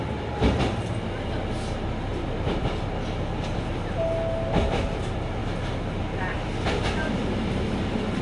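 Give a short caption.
Mizushima Rinkai Railway MRT300 diesel railcar running along the line, a steady engine and running noise with irregular sharp clicks from the wheels.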